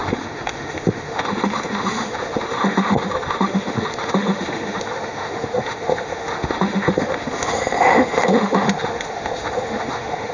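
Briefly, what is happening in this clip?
Underwater sound picked up by a camera on a coral reef: a steady wash of water with scattered clicks and crackles and soft bubbling and gurgling.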